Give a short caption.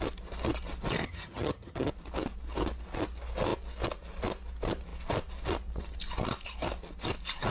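Clear ice being bitten and crunched between the teeth close to a clip-on microphone.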